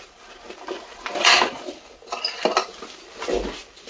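Hard clacks and knocks of parts being handled on an opened electric scooter deck with its battery pack fitted: a few separate hits, the loudest about one and a half seconds in.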